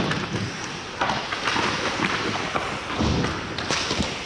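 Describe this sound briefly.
Ice hockey play on a rink: a steady rushing noise of skating and play on the ice, broken by several sharp thuds at irregular intervals.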